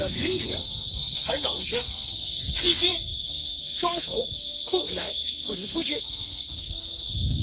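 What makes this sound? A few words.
speech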